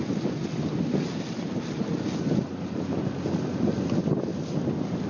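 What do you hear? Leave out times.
Wind buffeting the phone's microphone as a boat runs across choppy water, with a low steady hum from the boat underneath.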